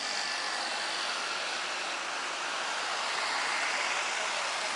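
Boeing 777-300ER's GE90 jet engines running at low taxi power as the airliner rolls past: a steady rushing roar that swells a little about three to four seconds in.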